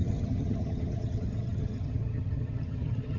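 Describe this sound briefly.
A car engine idling steadily with an even, low pulsing note.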